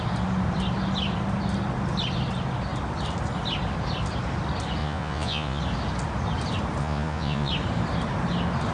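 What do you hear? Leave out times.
A woodpecker pecking at a peanut shell.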